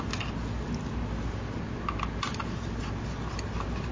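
Small screwdriver working the base screws of a Logitech MX Anywhere 3 mouse: a few light ticks of metal on the screws and plastic shell, several of them about two seconds in, over a steady low hum.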